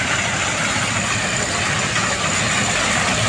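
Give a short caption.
Combine harvester working, cutting and threshing barley.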